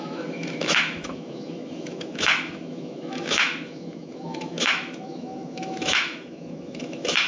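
Kitchen knife slicing a raw carrot on a wooden cutting board: six crisp chops, one about every second and a quarter, each the blade going through the carrot and knocking the board.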